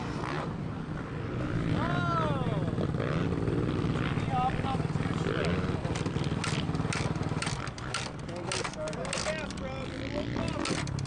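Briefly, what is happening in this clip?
People talking and laughing over a motorcycle engine running in the background.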